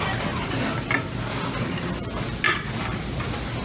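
Metal serving tongs clicking against dishes twice, about a second in and again past halfway, over a steady hiss of buffet-room noise.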